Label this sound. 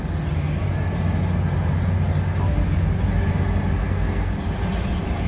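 boat engine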